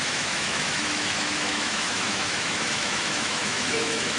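Fresh water running continuously into and through trout-rearing tubs: a steady, even rush of splashing water.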